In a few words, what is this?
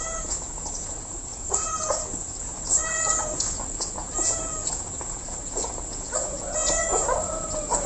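puppy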